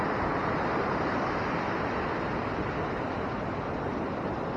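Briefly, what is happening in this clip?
Pacific surf breaking and washing up the beach.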